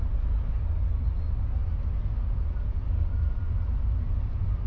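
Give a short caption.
Steady low rumble of a Mercedes-Benz OC500RF coach under way, engine and road noise running at an even level.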